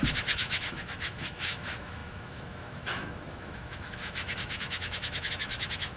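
Hands rubbing a small piece of wool back and forth between the palms, rolling it firm. The rubbing comes in quick, even strokes, several a second, in two spells with a pause of about two seconds between them.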